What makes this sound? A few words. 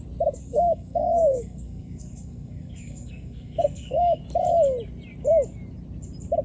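spotted dove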